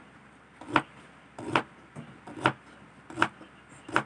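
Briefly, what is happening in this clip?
Kitchen knife slicing ginger root on a cutting board.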